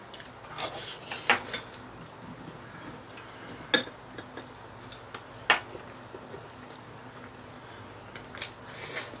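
Chopsticks clicking and knocking against ceramic bowls and plates as two people eat, a scatter of short, sharp clinks at irregular moments, the sharpest about one and a half, four and six seconds in.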